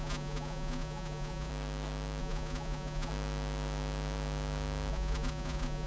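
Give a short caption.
Steady low electrical mains hum with a buzzy edge from many evenly spaced overtones, unchanging in level.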